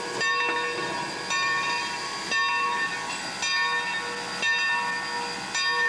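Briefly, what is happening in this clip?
Steam locomotive No. 30, a 2-8-2 Mikado, hissing steam.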